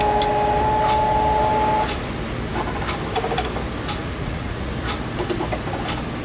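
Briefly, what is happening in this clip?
Fusion splicer's internal motors driving the two fibre ends into position for an arc calibration.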